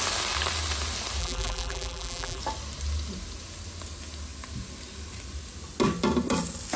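Hot oil from frying fish poured through a mesh strainer onto chopped onions in a pot, sizzling loudly at first and dying down over a few seconds. A few sharp knocks near the end.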